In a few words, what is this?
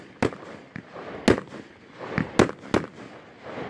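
fireworks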